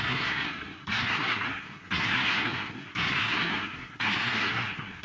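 3-inch 50 caliber rapid-fire naval gun firing at full speed, about one shot a second, six shots in all. Each report starts sharply and dies away slowly until the next one.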